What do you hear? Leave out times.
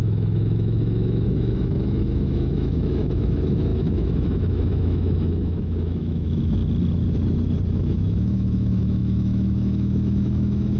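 Honda NC750X parallel-twin engine running under way with a steady low rumble of wind and road, heard from the rider's seat.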